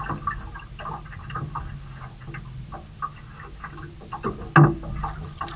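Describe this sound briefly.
Water slapping and small knocks and clicks against a small boat's hull and deck, over a low steady hum.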